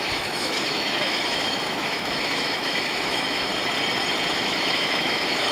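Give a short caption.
Airbus A400M Atlas in flight overhead, its four turboprop engines and eight-bladed propellers giving a steady high whine over a broad drone.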